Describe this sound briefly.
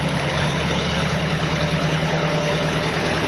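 1961 John Deere 3010's four-cylinder 3.3-litre gas engine idling steadily.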